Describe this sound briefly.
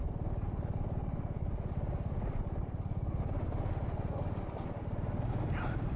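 Royal Enfield Classic 350's single-cylinder engine running steadily while the bike is ridden along a rough gravel dirt track.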